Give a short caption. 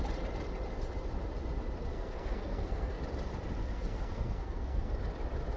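Freight train rolling by: steady rumble and wheel clatter over the rails, with a thin wheel squeal that slowly drifts up and down in pitch and a few sharp knocks along the way.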